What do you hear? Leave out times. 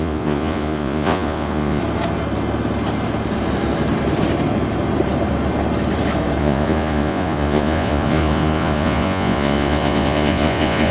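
Yamaha Blaster ATV's single-cylinder two-stroke engine running as the quad is ridden on a dirt trail. It grows louder as the quad comes close.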